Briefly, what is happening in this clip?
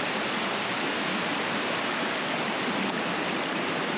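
Uracher Wasserfall in full spate: a loud, steady rush of falling water, swollen by unusually high flow.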